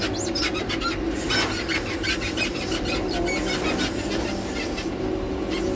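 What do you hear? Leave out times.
Caterpillar front-end loader's diesel engine running, heard from inside its cab: a steady drone with a wavering whine on top and many small rattles and clicks from the machine at work.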